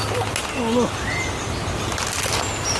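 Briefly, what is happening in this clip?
Leaves and branches rustling and twigs cracking as people push through dense jungle undergrowth, with scattered sharp snaps.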